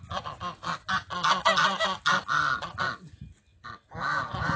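A small flock of domestic guard geese honking in rapid, overlapping calls. They pause briefly about three seconds in, then break into another burst of honks near the end.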